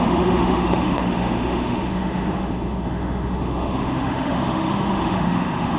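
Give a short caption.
Fendt tractor engine running steadily under load, pulling a Kaweco slurry tanker with a rear incorporation implement across a stubble field.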